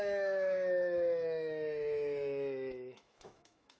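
Human voices holding one long drawn-out vocal note that slides slowly down in pitch, a higher voice and a lower one together. The note stops abruptly about three seconds in, and a few faint clicks follow.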